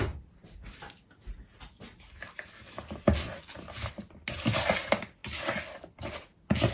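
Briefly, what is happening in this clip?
A spoon stirring raw chicken pieces and spices in a plastic mixing bowl: irregular scrapes, knocks and wet squelches as the meat is mixed for its marinade.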